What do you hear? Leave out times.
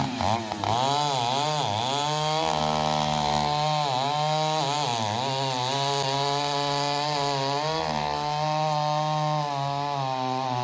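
Two-stroke chainsaw cutting through a log at high revs. Its engine pitch sags and recovers again and again as the chain bites into the wood.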